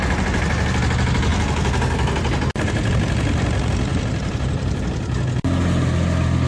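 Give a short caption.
Tractor diesel engines running at a steady, even beat, heard across several abrupt cuts.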